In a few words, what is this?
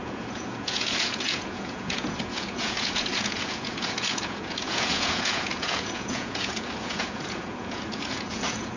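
packing paper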